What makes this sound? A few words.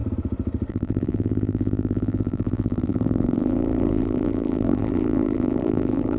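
dirt bike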